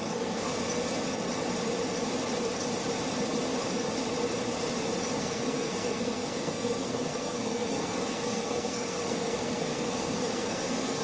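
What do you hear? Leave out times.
A 1700s water mill grinding maize: steady running rumble with a low hum and faint regular ticking.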